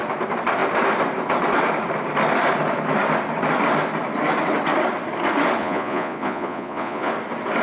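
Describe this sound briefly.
Plastic wheels of a toddler's push-along ride-on toy rolling and rattling across a tile floor: a steady clatter with many small knocks.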